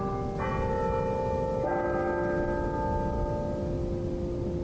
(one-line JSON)
{"title": "Muhlenberg College Hillel, West Chew Street, Allentown, PA, USA - Victors Lament", "date": "2014-12-09 14:22:00", "description": "Recording near Victors Lament provides a direct auditory view of the Muhlenberg bell toll and allows the listener to hear Chew Street and those who are walking on Academic row. We can also hear the sway of leaves in the wind.", "latitude": "40.60", "longitude": "-75.51", "altitude": "120", "timezone": "America/New_York"}